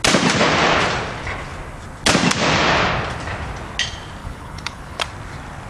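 Two shots from a 10-gauge double-barrel magnum shotgun loaded with 0000 buckshot, fired about two seconds apart, each report followed by about a second of fading echo. A few faint sharp clicks follow.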